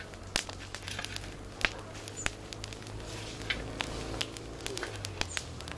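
Wood embers crackling under a whole goat on a spit: scattered sharp pops and clicks at irregular intervals over a low steady hum.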